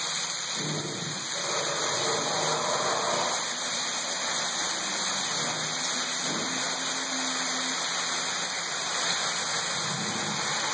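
Steady rushing water, like a waterfall or water pouring along a boat-ride channel, a constant hiss-and-splash with no breaks. A brief pitched sound rises over it about one and a half seconds in.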